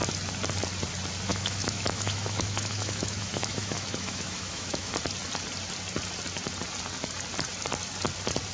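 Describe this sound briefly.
Steady rain falling on leaves, a dense hiss full of individual drop patters.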